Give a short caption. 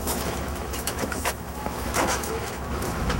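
Scattered light clinks and knocks of restraint chains and handcuffs on shackled youths as they are walked, with faint low voices.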